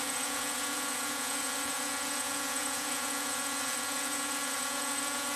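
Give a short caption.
DJI F550 hexacopter's six electric motors and propellers running steadily in flight, a dense many-toned hum and whine heard close up from the camera on board.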